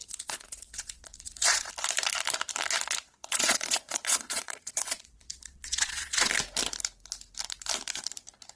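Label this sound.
booster pack wrapper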